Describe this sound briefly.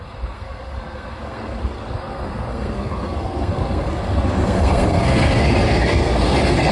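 A long container freight train hauled by an EF210 electric locomotive passing through at speed.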